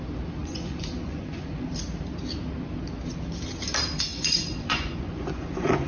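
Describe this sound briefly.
Metal measuring spoons, jars and a plastic cap clinking and knocking on a countertop as they are handled and set down.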